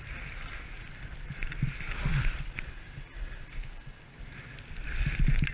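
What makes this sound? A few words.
skis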